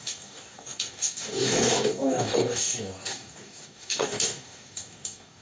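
Someone moving about and handling things at a wood stove: small taps and clicks, a low mumbling voice in the middle, and a single knock about four seconds in.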